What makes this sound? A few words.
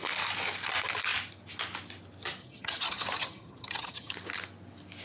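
snack wrapper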